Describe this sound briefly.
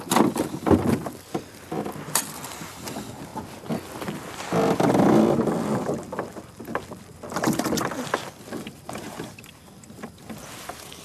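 Irregular knocks, clatters and scrapes against a small aluminium boat's hull and gear as a caught trout is handled and unhooked in the bottom of the boat.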